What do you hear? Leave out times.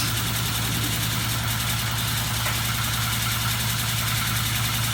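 Battery-powered electric motor driving the crankshaft and flapping wings of a homemade ornithopter mechanism, running with a steady low hum.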